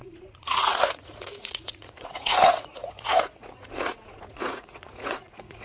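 Crisp panipuri shells crunching as people bite into them and chew, in irregular bursts, the two loudest crunches about a second and about two and a half seconds in.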